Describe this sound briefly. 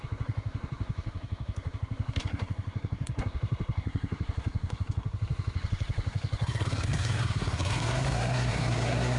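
ATV (quad) engine running.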